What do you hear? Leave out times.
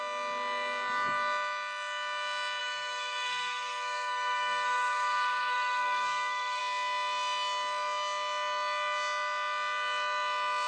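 Federal Signal 2T22 dual-tone electromechanical warning siren sounding a steady alert: a loud, held chord of two pitches with slight wavering in loudness, the tornado-drill test signal.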